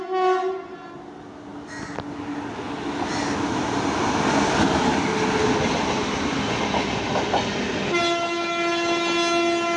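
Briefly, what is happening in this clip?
Tejas Express passing at about 100 km/h: the locomotive's horn sounds two long blasts.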